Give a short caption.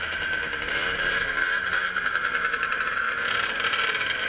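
Two-stroke snowmobile engines running, the nearest a 1977 Polaris TX-L, with a steady high whine over them.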